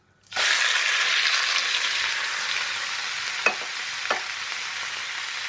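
Marinated chicken pieces hitting hot mustard oil in a stainless steel pan: a sudden loud sizzle about half a second in that settles into steady frying. Two sharp clicks come partway through.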